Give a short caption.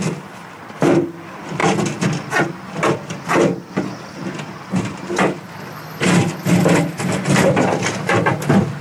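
Metal vending-machine cabinet being wrenched and pried off a brick wall: faint, irregular knocks, clanks and creaks.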